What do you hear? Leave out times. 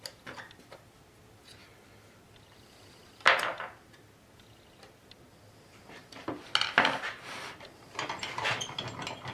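Metal parts of a lathe slide clicking and clinking as a gib strip is fitted and adjusted with a screwdriver.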